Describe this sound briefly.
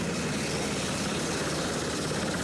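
Sikorsky Seahawk helicopter running on the ground with its rotors turning.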